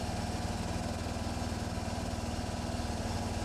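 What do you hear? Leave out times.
Suzuki Burgman UH125 scooter's 125cc single-cylinder four-stroke engine idling steadily.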